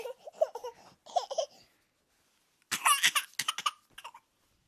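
Laughter-like voice sounds in short bursts: two lower bursts in the first two seconds, then a louder, higher burst about three seconds in.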